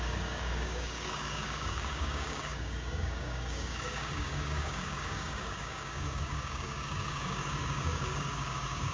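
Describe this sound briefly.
Belt grinder running while a steel hatchet head made from truck spring steel is ground against the abrasive belt: a steady grinding hiss over the motor's hum.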